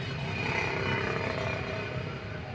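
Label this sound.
traffic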